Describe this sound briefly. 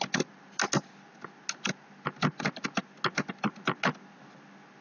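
Typing on a computer keyboard.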